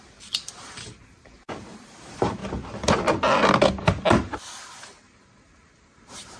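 Hard plastic clicking and rattling as hands work a round plastic collector's case and pull a small capsule figure out of its slot, with a sharp snap a little after four seconds in.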